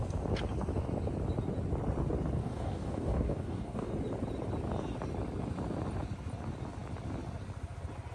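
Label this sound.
motorcycle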